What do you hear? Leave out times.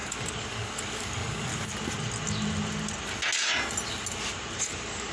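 Small rattles and rustles of a truck's wiring harness being handled and its wires pulled, over a steady background hum.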